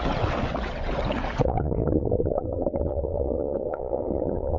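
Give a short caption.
Pool water splashing and sloshing as a person walks through it, pushing and pulling foam aqua dumbbells.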